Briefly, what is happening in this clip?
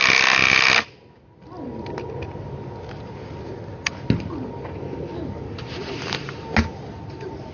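Cordless impact tools, a Milwaukee 2753 Fuel impact driver and a Bosch IWBH182 impact wrench, hammering lag bolts down into a wooden board with a loud, continuous rattle of impacts.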